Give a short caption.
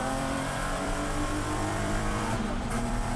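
BMW Spec E46 race car's straight-six engine heard from inside the cabin.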